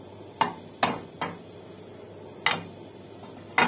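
Five light, irregularly spaced clicks and knocks of kitchenware around a frying pan on a gas stove.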